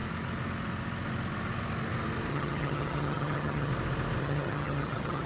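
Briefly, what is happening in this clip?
Diesel engine of a 425 cfm portable screw compressor running steadily, with the compressor unit under way.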